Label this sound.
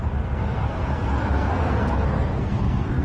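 traffic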